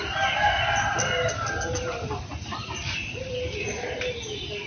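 Rooster crowing: one long call over the first two seconds, followed by softer, shorter chicken calls.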